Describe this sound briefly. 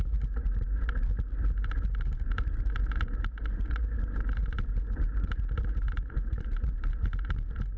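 Mountain bike riding uphill on a dirt and gravel track, heard through a bike- or body-mounted action camera: a steady, heavy rumble with constant small clicks and rattles from the tyres and bike over the gravel.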